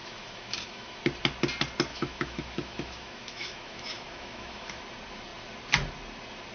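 Kitchen knife clicking against a wooden cutting board while working a conger eel fillet, a quick run of about nine strokes. Near the end there is a single louder knock.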